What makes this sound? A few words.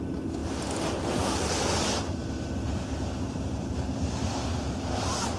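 air vent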